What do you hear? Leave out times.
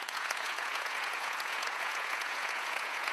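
Audience applauding.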